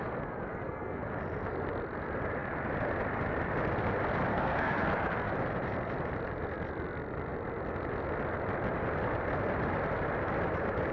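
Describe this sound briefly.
Onboard mini camera's microphone on a flying RC plane, filled with heavy wind rush and the plane's motor and propeller noise.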